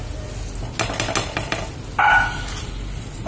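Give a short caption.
A spatula scraping and knocking in a pan as it pushes a lump of thick date paste through hot ghee.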